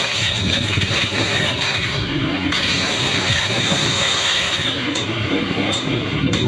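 JCB NXT crawler excavator's diesel engine running steadily under load as the machine moves on the trailer, with a steady tone coming in twice, briefly.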